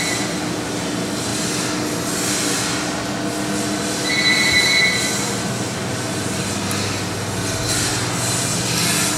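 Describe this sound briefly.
Steady hum of machinery in a cheese-making room, with two brief high-pitched squeals.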